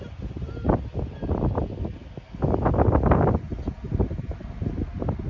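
Wind buffeting the phone's microphone in gusts, loudest about two and a half seconds in.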